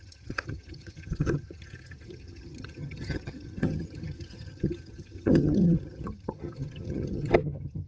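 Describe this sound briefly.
Muffled underwater sound from a camera held below the surface: water sloshing and gurgling, with irregular knocks and bumps.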